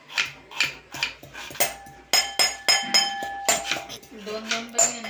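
A knife chops onion on a wooden board in quick knocks. About two seconds in, a metal pounder starts striking inside a steel pot, each blow ringing.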